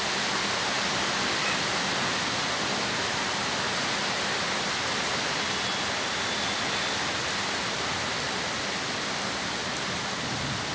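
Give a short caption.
Rain falling steadily: an even, continuous hiss, with a few brief sharp clicks.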